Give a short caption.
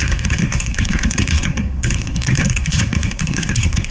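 Continuous fast typing on a custom aluminium-cased mechanical keyboard with lubed Greetech Black linear switches, a polycarbonate plate and PBT keycaps: a dense, steady stream of keystrokes.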